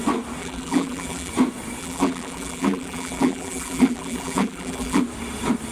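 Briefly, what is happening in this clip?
BR Standard Class 4 4-6-0 steam locomotive no. 75029 getting a train under way.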